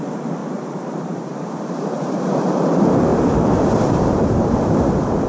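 Ocean surf washing against rocks, with wind blowing on the microphone; a low wind rumble comes in and the sound grows a little louder about two and a half seconds in.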